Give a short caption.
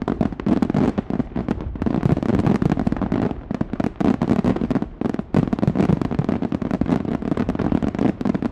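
Professional display fireworks: aerial shells bursting in a dense, continuous barrage, bangs packed closely together with crackling stars between them.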